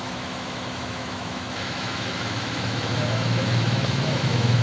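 A vehicle engine running with a low steady hum that grows louder over the last few seconds.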